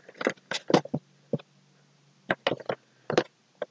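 A Funko Pop's cardboard box with a clear plastic window is handled and turned in the hands, giving short clicks and crinkles. They come in two quick runs with a pause of about a second between.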